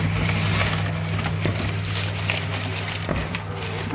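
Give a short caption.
Crumpled packing paper rustling and crinkling as hands dig through it in a cardboard box with divider cells, over a steady low hum.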